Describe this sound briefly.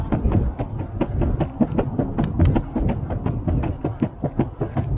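Skateboard wheels rolling over a concrete sidewalk: a steady rumble broken by a quick, fairly regular run of clicks and clatters.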